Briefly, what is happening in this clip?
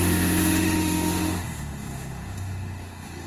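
Suzuki KingQuad ATV's single-cylinder engine running close by and revving.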